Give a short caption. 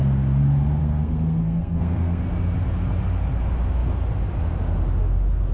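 Road traffic on a city street.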